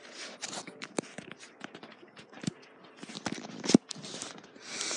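Handling noise from a phone being moved about against clothing and fingers: rubbing and scraping with scattered clicks, and one sharp knock about four seconds in.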